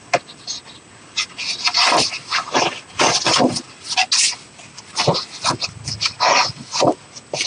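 Irregular paper rustling and soft clicks from handling and turning the pages of an art journal.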